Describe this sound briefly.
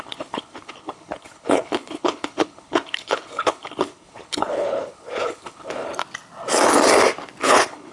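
Close-miked eating of luosifen (spicy snail rice noodle soup): wet chewing and mouth sounds with many small clicks, broken by a few louder slurps of noodles and broth.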